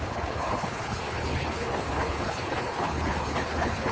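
Shantui crawler bulldozer's diesel engine running steadily under load, with the steel tracks clanking as it pushes sand.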